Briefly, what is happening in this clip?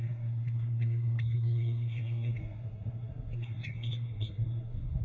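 Pair of bald eagles trilling in repeated runs of high, falling chittering notes at another eagle flying past, over a steady low hum.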